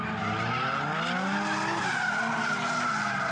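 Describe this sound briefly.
Dodge Challenger doing donuts: the engine revs up and down under throttle while the rear tyres squeal and skid as they spin and slide.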